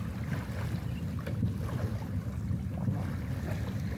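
Wind rumbling on the microphone over shallow sea water at the shore, with faint voices in the background. Two brief thumps stand out, about one and two and a half seconds in.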